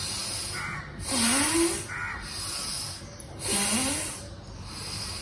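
A woman breathing deeply and audibly in time with an elbow-bending exercise, about five breaths a second or so apart. The two loudest, around one and a half and three and a half seconds in, are forceful exhales with a short hum rising in pitch.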